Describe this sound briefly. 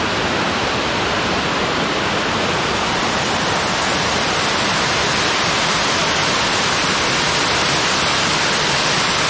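Steady rush of a waterfall pouring down a rock face into a pool.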